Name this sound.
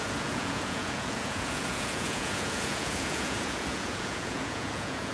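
rain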